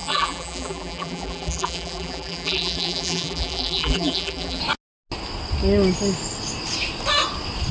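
Plastic packaging crinkling and pinwheel parts clicking as a ladybird pinwheel is unpacked and assembled, with one sharp click the loudest, over a steady high insect drone. After a brief dropout, a short pitched call sounds, like a fowl's.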